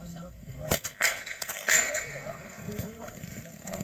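A single .22 rimfire biathlon rifle shot about a second in, followed by two lighter sharp clacks within the next second.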